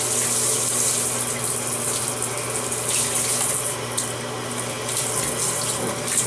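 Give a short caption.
Water spraying steadily from a handheld shower head onto a puppy in a bathtub.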